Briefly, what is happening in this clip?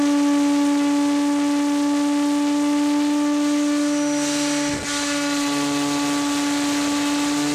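A 3 hp variable-speed router spins a helicopter tail rotor on a test rig.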